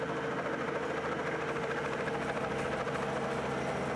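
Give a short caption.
Robinson R44 Raven helicopter flying low overhead: the steady drone of its piston engine under a fast, even chop of the rotor blades.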